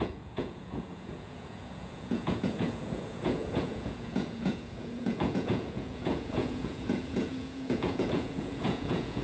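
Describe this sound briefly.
Electric commuter train running past along a station platform, its wheels clattering over the rail joints in quick clicks over a steady rumble.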